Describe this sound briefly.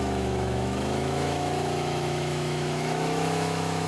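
Freshly overhauled MerCruiser 8.1-litre (496 cu in) big-block V8 marine engine running, exhausting through a wet exhaust hose.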